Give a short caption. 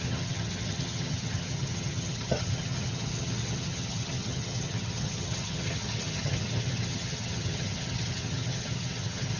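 Capelin sizzling in oil in a nonstick frying pan as more fish are laid in, a steady sizzle over a low steady hum.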